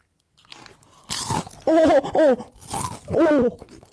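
Close-miked crunching and chewing of a crispy fried potato snack, starting about a second in, with several crunches interleaved with short hums through the mouth.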